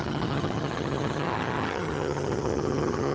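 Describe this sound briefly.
Small two-stroke string trimmer engine running steadily, with a few sharp knocks.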